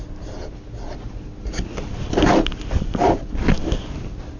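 Fingertip rubbing paint along the edges of an MDF box: soft scuffing and rubbing strokes, the loudest a little past halfway.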